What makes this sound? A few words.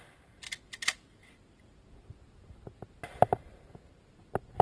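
shotgun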